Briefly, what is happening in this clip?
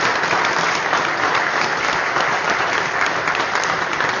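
A congregation applauding steadily, a dense patter of many hands with individual sharp claps standing out close by.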